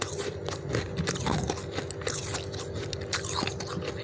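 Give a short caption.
Soft freezer frost being bitten and chewed: irregular crisp crunches scattered throughout, in louder clusters now and then. A steady hum runs underneath.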